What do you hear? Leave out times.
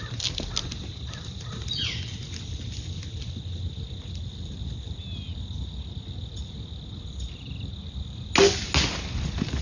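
A bow shot.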